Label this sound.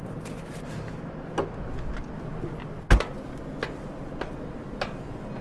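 knocks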